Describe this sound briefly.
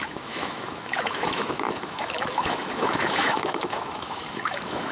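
Boots wading through shallow muddy water.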